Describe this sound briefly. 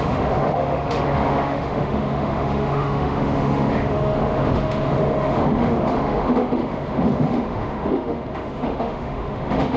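183/189 series electric multiple unit running at speed, its traction motors whining high-pitched at a steady pitch over the rumble of the car, with the clickety-clack of wheels over rail joints, heard from the vestibule.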